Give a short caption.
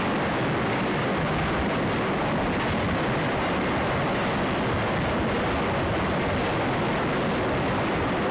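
BNSF intermodal freight train passing, its cars rolling by with steady, loud wheel-on-rail noise that does not let up.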